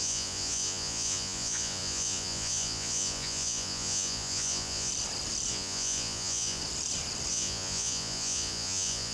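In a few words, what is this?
insects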